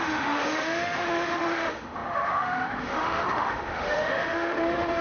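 Drift cars sliding sideways under power: an engine held at high revs over a continuous tyre screech. The sound changes abruptly about two seconds in, where a second car takes over with the same engine note and tyre screech.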